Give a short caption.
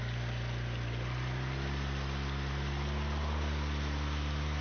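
Off-road vehicle's engine running under load as its lugged mud tires churn through water-filled mud ruts, with splashing over the engine noise.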